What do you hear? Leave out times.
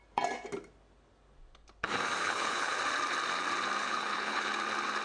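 Dry seeds poured and rattled into a plastic blender jar in a series of short, uneven rattles.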